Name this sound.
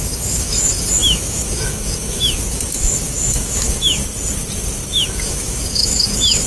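insects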